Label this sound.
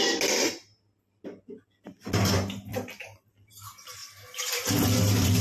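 water tap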